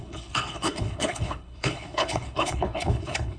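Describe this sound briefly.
Chef's knife chopping fresh parsley on a marble board: the blade scrapes and taps against the stone, with sharp clicks as it strikes.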